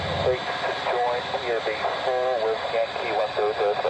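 Air traffic control radio voices, heard through the aircraft's radio with a steady hiss and clipped, narrow tone.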